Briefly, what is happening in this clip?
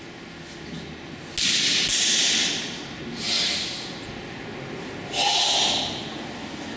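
A karateka's forceful Goju-ryu sanchin-style breathing.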